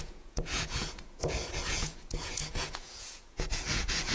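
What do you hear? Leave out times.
Pen scratching across paper in a run of quick strokes, as when writing out a signature, with a couple of sharper taps among them.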